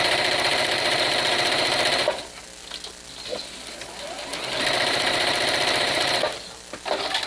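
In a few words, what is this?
sewing machine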